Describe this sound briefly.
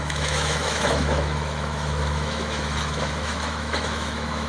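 John Deere hydraulic excavator's diesel engine running steadily under load as its bucket tears into a house's upper floor and roof. Wood cracks and debris crashes down in several bursts.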